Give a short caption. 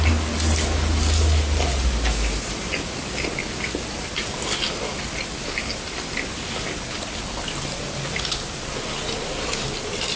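A person quietly chewing a mouthful of fried chicken sandwich, with faint scattered clicks of the mouth.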